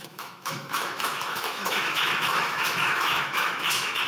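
Audience applauding, starting about half a second in and holding steady.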